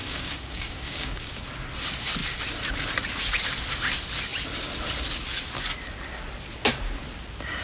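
A Clorox disinfecting wipe rubbing over a plastic stencil, giving a dry, scratchy rustle that comes and goes, with a single click near the end.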